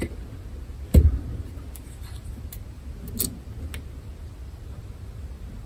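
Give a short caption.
Sparse, faint metallic clicks and taps of a lock pick working the sliders of a Fontaine pump (slider) lock held under tension. About five short ticks are spread through.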